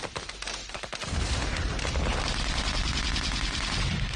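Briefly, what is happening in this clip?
Battle gunfire: scattered single shots.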